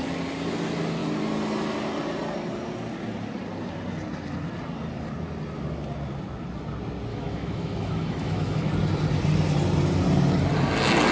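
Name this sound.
race car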